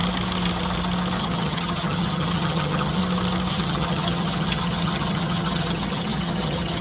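Small homemade twin-cylinder oscillating steam engine running steadily with no load, its cylinders and flywheel making a rapid, even ticking beat over a steady low hum. The gearbox is disconnected because the engine lacks the power to drive it, which the builder puts down to a partly blocked burner starving two of its three wicks.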